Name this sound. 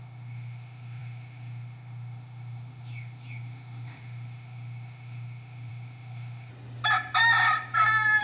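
rooster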